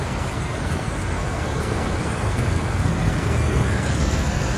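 Swollen floodwater rushing and churning down a concrete-lined creek channel: a steady rushing noise with a low rumble that swells a little past the middle.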